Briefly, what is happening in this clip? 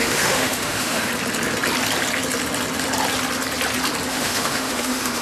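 Bath tap running hard into a filling bathtub, water pouring into bubble-bath foam with a steady rush.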